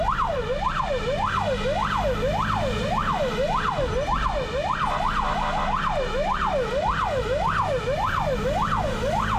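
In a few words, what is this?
siren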